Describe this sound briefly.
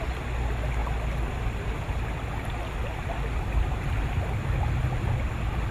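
Outboard motor of a small river boat running with a low steady hum under the rush of water along the hull.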